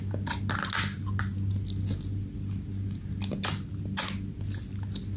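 Clear glitter slime with beads being pressed and squeezed by fingers, giving irregular sharp clicks and pops, the loudest about a second in and again around four seconds in. A steady low hum runs underneath.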